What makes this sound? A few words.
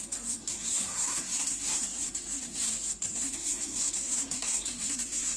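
plastic bag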